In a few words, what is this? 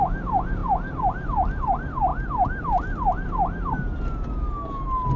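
siren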